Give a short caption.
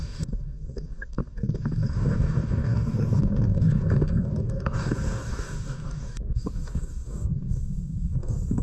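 Scuba diver breathing underwater through a regulator: a hissing inhalation.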